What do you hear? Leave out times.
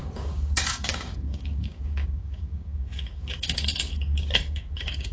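Scattered clicks, knocks and a brief scrape of pliers and small metal parts being handled on a tape recorder's sheet-metal chassis as it is taken apart.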